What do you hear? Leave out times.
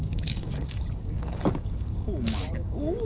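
Low, steady rumble of wind and water around a small inflatable boat.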